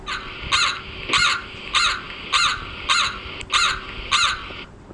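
Crow cawing: a series of about eight caws, evenly spaced a little over half a second apart.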